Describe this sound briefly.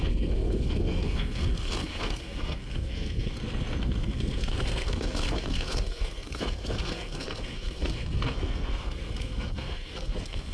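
Mountain bike riding fast down a rocky dirt singletrack: wind buffeting the camera microphone over the rumble and rattle of tyres on gravel and the bike jolting over stones.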